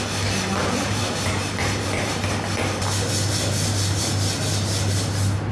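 A wooden tool scraping a clay bowl in short strokes, then a denser rubbing of clay, over a steady low hum.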